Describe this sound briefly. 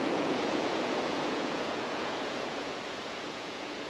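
Heavy sea surf breaking and washing up a sandy, rocky shore, swelling and fading in two long surges.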